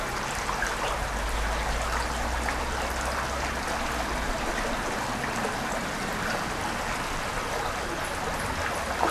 Utena, Lithuania, under the bridge
27 July, 12:20